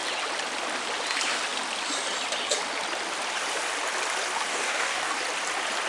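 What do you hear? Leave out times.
Steady rush of running water, with a couple of faint ticks.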